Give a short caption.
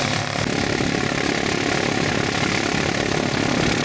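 A light aircraft's propeller engine running steadily at taxi, broken by several abrupt cuts that each change the engine sound.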